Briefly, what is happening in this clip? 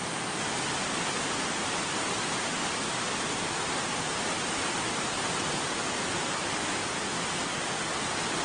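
Water falling over the tiered limestone cascades of a large waterfall: a steady, even rushing hiss, strongest in the high range, with no breaks.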